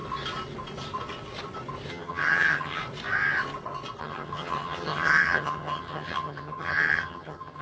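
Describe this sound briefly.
Traditional desi water-powered flour mill (aata chakki) running: a steady low rumble with scattered clicks.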